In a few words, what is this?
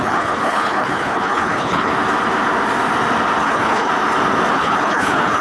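diesel train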